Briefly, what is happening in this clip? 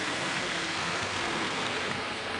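HO-scale model train rolling along the layout's track, heard as a steady, even hiss.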